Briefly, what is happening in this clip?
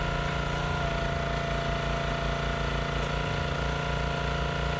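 Gas engine of a Performance Built hydraulic log splitter running steadily. Its note shifts briefly a few times as the ram is worked through logs.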